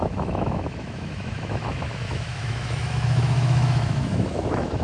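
Pickup truck engine running as the truck drives up and passes close by. The low rumble grows louder from about two and a half seconds in and eases off again just before the end.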